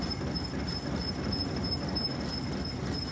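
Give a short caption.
Metal lathe turning a large metal flange while a cutting tool in the toolpost cuts at its bore: a steady grinding, scraping cut over the running machine, louder in two spells.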